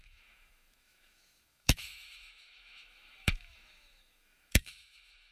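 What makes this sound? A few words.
gunshot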